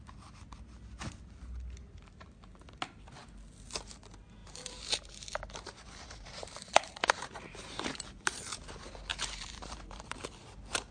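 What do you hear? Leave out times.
Hot Wheels blister card being torn open by hand: the cardboard backing ripping and the stiff plastic blister crackling in scattered snaps and crinkles.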